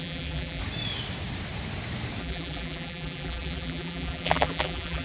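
Light rain on a wet flagstone patio: a steady soft hiss with a thin, constant high tone over it, and a few sharp ticks close together near the end.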